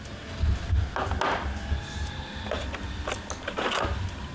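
Hands handling action-camera kit parts. A few low thumps come about a second in, followed by scattered sharp clicks and taps of hard plastic as the clear waterproof case is lifted out of its cardboard tray.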